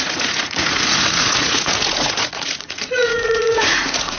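Plastic mailer bag being cut open and handled: dense, continuous crinkling and crackling of the plastic packaging. A short steady squeaky tone sounds about three seconds in.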